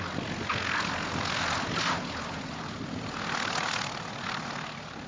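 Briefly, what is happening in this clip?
Piper Twin Comanche's two piston engines and propellers running at low landing power as the aircraft touches down and rolls along the runway, a faint drone that swells a few times.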